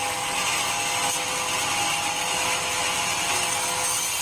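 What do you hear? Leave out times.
Band sawmill running, its vertical band blade cutting lengthwise through a dry teak log on the carriage.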